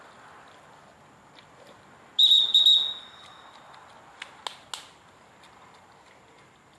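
Dog training whistle blown in about three quick, loud blasts nearly two and a half seconds in, the repeated-pip recall signal calling the swimming dog in to the handler. A few sharp clicks follow about two seconds later.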